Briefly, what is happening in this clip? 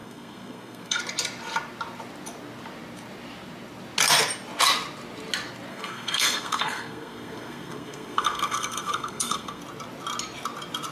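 Sharp metallic clicks and clacks of an FN 49 rifle's steel parts being handled and worked during disassembly, a dozen or so irregular knocks, some duller.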